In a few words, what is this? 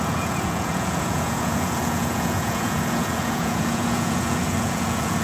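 combine harvester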